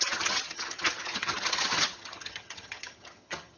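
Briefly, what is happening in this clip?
A new set of combination wrenches being unwrapped by hand: the wrapping crinkles and rustles while the steel wrenches click lightly against each other.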